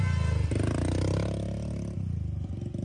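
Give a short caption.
Quad bike (ATV) engine running under throttle as it is ridden.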